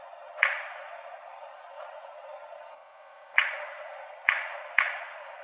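Series 900 Mini-Monitor Geiger counter clicking four times at irregular intervals: once near the start, then three clicks close together in the second half. Each click is a single detected count of radiation from the bananas.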